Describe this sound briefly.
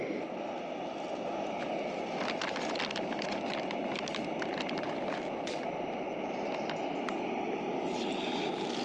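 Gas camping stove burner running steadily under a frying pan, with chicken pieces sizzling in hot oil and scattered sharp clicks and crackles.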